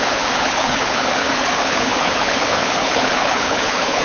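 Steady rush of a small creek's running water.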